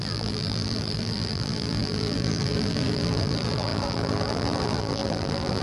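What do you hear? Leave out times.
Steady high-pitched drone of insects.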